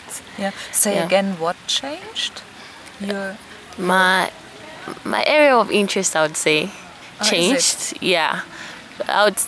The Garden Club, Lusaka, Zambia - I’ve managed to survive…
We’ve reached the garden café with Mulenga Mulenga, settling down under a tree near the fountain pont. Mulenga gives us a vivid picture of the struggles, challenges and the triumphs of a young woman in Zambia determined to survive as a visual artist….
playlist of footage interview with Mulenga
20 July 2012, 16:39